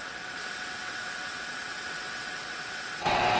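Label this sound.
microphone noise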